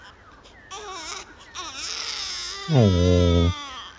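An infant crying thinly, in wavering high-pitched wails, from about a second in. About three seconds in, a man's low voice sounds briefly and louder than the cry.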